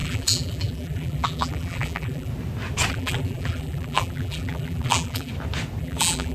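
Hands fitting a pistol grip onto an AR-15 lower receiver: scattered light clicks and taps of the grip and parts against the receiver, the sharpest about six seconds in.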